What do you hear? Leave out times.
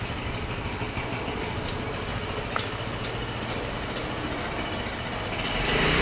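Street traffic under a steady low hum.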